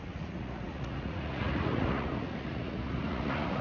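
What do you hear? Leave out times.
A Boeing 757's two jet engines at climb-out power as the airliner passes overhead after takeoff.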